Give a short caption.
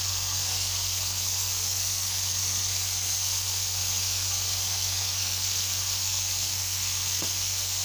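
Devilbiss FLG5 gravity-feed spray gun hissing steadily as compressed air atomises two-part top coat onto a plywood panel.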